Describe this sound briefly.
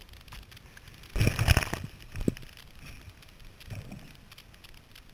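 Windsurfer in breaking surf: a steady rush of water and wind.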